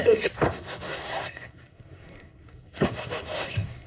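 Bamboo gimbap rolling mat rasping and rubbing as a roll is rolled and pressed, in two short spells about two seconds apart, each starting with a click.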